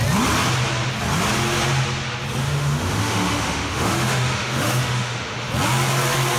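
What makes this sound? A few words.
monster truck engine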